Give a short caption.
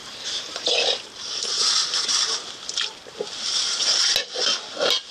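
Metal spoon clinking against a cooking pot and steel plates, with the scraping and scooping of rice on metal plates as people eat with their hands.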